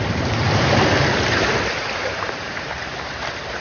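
Floodwater surging in waves across a flooded street, a rushing wash of water that swells about a second in and then eases off.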